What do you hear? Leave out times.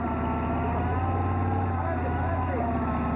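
Jeep engine running hard at high revs while stuck in deep mud, its pitch wavering up and down continuously as the tires churn for grip.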